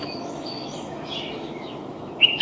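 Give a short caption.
Dawn chorus of songbirds.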